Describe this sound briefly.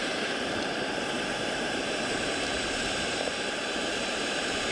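Suction unit of a scale RC suction excavator running: the vacuum fan's steady high whine with air rushing through the hose.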